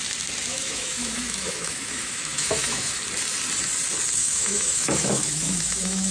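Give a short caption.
Venison and vegetables sizzling steadily on a hot round iron griddle, with chopsticks moving the food.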